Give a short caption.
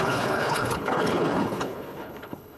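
Scotsman ice machine starting up.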